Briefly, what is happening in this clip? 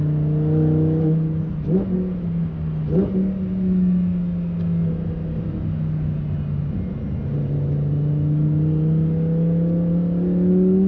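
Lamborghini Huracán Performante's naturally aspirated V10 on its stock exhaust, heard from inside the car, pulling through the gears.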